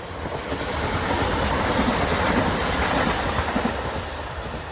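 Newag Impuls electric multiple unit passing by on the rails: a swell of wheel and rail noise that builds, is loudest around the middle and fades as the train goes past.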